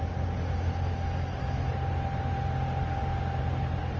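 Steady low machine hum with a thin constant tone above it, unchanging throughout.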